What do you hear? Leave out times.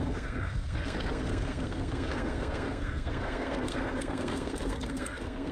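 Mountain bike descending fast on a dusty, rocky dirt trail: continuous tyre noise on dirt and gravel with wind on the microphone, and a few brief dips in the noise.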